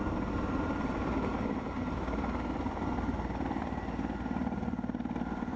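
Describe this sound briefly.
Erickson S-64 Air Crane helicopter running: steady turbine whine over the heavy rumble of the rotors, holding steady throughout.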